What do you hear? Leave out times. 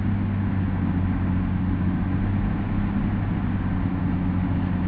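Motor vehicle engine running steadily with tyre and road noise over a gravel roadbed, heard from inside the moving vehicle.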